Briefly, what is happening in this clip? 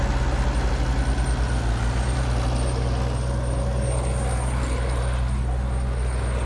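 Heavy diesel engine of earthmoving machinery running steadily.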